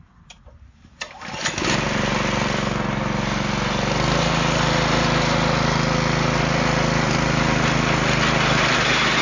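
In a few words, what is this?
small engine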